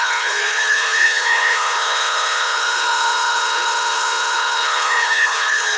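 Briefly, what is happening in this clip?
Homemade 9/12-port electric siren with vanes in its rotor, sounding an attack signal.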